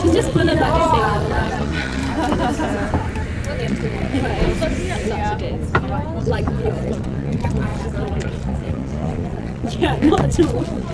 Castello, Venezia, Italie - People Arsenale
People at the Biennale Arsenale bar, Zoom H6
Venezia, Italy, 22 October